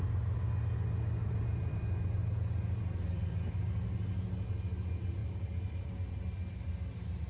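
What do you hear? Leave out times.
Freight train passing close.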